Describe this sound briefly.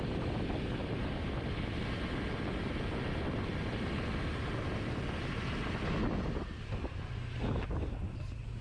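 Motor scooter engine running steadily on the move, with wind buffeting the microphone.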